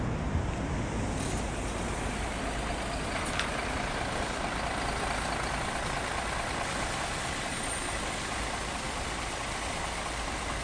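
Articulated city buses at a kerbside stop: a diesel bus pulling away, then a MAN articulated bus driving in along the kerb, engines running over steady road rumble. A high hiss rises in the second half as the MAN bus draws up, with a single short click about three seconds in.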